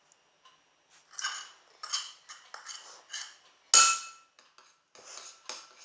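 Metal teaspoon stirring and clinking against a small ceramic bowl, mixing onion juice with honey: a run of short clinks and scrapes, with one louder, ringing clink about three and a half seconds in.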